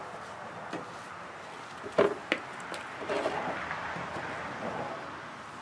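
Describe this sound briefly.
Handling noise.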